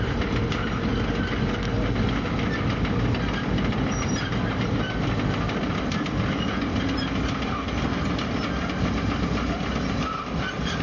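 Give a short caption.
Tracked tank on the move: engine running steadily under a continuous clatter of its metal tracks.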